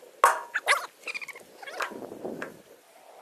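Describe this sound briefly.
Fire burning in a metal drum, with sharp irregular pops and crackles.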